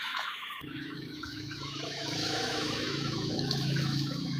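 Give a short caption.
Liquid gypsum plaster slurry poured from a plastic bucket onto a tile mould, a wet pouring and splashing sound.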